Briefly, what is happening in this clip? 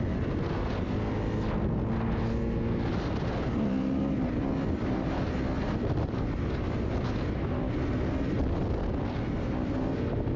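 Kawasaki KX450 dirt bike's four-stroke single-cylinder engine running under way, its pitch rising and falling as it revs, with heavy wind noise on the microphone.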